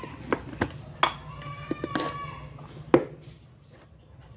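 Sharp clicks and knocks of a spoon against a ceramic plate while sugar is spooned in, five in all, the loudest about three seconds in. A drawn-out high-pitched call with overtones is heard as the clicks begin, and again about two seconds in.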